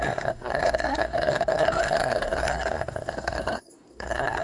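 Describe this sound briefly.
Drink being sucked hard through a plastic straw from a styrofoam cup: a run of about five loud slurps with short breaks between them.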